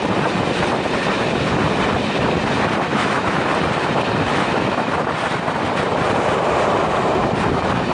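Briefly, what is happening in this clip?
Passenger train running along the track, heard from an open coach window: wheels clattering over the rails with a steady rush of air.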